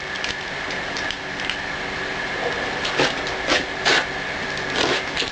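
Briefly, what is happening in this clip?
Cast iron melting furnace's burner running steadily, with a steady high tone over a constant rush, while molten iron from melted brake rotors is poured from a crucible into a mold.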